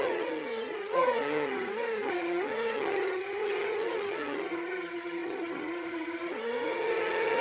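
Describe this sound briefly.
Racing quadcopter's brushless motors and propellers whining as heard from the onboard camera, several tones rising and falling together with the throttle.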